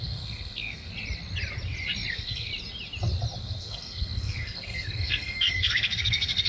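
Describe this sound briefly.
Summer woodland chorus: small birds chirping in short calls over a steady high insect hum, with louder insect buzzing swelling and fading several times. A low rumble runs underneath.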